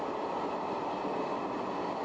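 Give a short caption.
Shin-Keisei 500-series electric train running, heard from inside the front car: the whine of its nose-suspended traction motors and gearing climbs slowly in pitch as the train gathers speed, over a steady rumble of wheels on rail.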